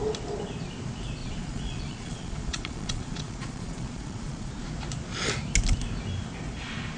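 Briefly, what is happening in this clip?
Scattered light clicks and clinks of hand tools and parts being handled while working on an outboard motor.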